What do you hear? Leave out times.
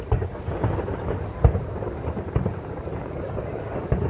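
Aerial firework shells bursting in quick succession, their booms running together into a continuous rolling rumble.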